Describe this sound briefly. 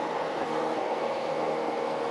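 Single piston engine and propeller of a Piper Cherokee Six, a six-cylinder Lycoming, running steadily in flight, heard inside the cabin.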